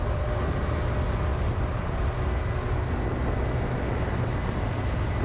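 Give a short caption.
PGO Tigra 150 scooter's engine running at road speed, with heavy wind buffeting on the microphone.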